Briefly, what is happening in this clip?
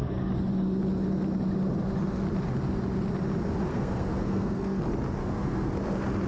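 Engine of a small motorized watercraft running under way, with wind and water rushing past.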